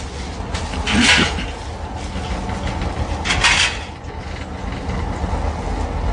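Wheel loader's diesel engine running with a low, steady rumble, broken by two loud short noises about two seconds apart.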